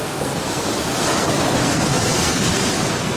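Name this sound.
sound effect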